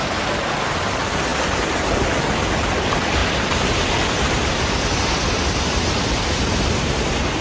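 Ocean surf breaking and churning over rocks, a steady rush of white water that swells a little louder through the middle.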